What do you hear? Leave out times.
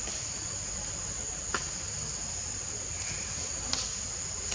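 Insects singing in a steady, high-pitched, unbroken drone.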